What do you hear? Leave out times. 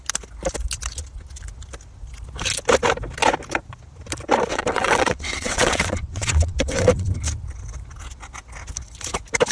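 Hands working on small plastic parts of a radio-control model car: scattered sharp clicks and taps, with a few short stretches of rustling and scraping.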